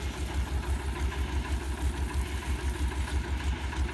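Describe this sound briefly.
Mahindra CJ 500 DI jeep's diesel engine running with a steady pulsing beat.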